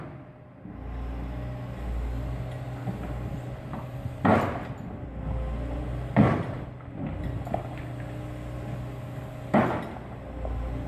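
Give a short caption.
Liebherr tracked excavator's diesel engine running steadily under hydraulic load.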